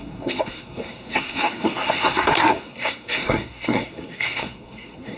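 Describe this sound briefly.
Handling noises from food prep.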